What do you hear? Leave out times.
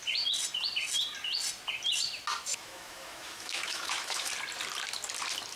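Hands washing peeled kochu muki (taro corms) in a bowl of water, splashing.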